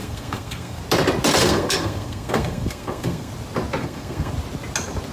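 A metal roof basket being set down onto a vehicle's roof crossbars: a cluster of clanks and knocks about a second in, then lighter taps and clicks as it is shifted into place.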